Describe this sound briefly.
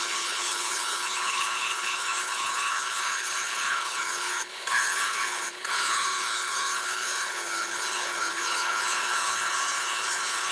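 Angle grinder with an abrasive disc grinding a rusty steel axe head, running steadily with a high whine over the rasp of the disc on the metal.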